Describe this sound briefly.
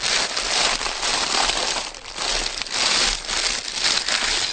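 Plastic LEGO polybags crinkling and rustling as a hand rummages through a wire bin of them, a continuous crackle with brief lulls.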